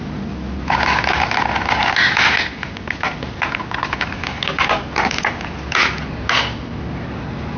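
Thin clear plastic fruit clamshell packaging crinkling and clicking as it is handled and fruit is lifted out: a dense crackle starting about half a second in, then separate sharp clicks that stop shortly before the end.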